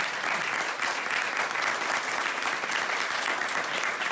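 A small group of people applauding, a steady patter of hand claps.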